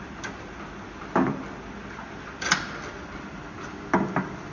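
Heat shrink tunnel running with a steady hum. A few sharp knocks and clatters stand out above it: one a little under one and a half seconds in, one about two and a half seconds in, and a quick pair near the end.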